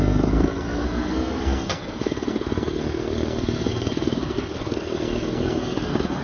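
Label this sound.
motorcycle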